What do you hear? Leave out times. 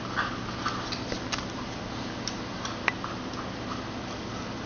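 Kitten wrestling and batting a cardboard toilet-roll tube on a tiled floor: light, scattered scratches and taps of cardboard and claws on the tile.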